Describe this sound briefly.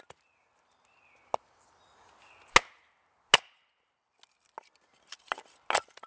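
Hatchet splitting firewood on a wooden chopping block.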